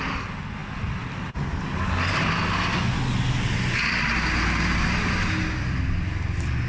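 A car driving past on the road, its engine and tyre noise building to a peak about three and a half seconds in and then fading away.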